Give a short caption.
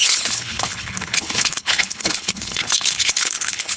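Table-mounted wood router running with a high whine.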